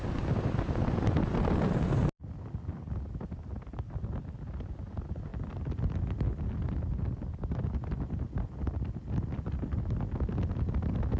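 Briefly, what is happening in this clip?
Wind rumbling on the camera microphone of a moving motorcycle, a loud, low rush of airflow.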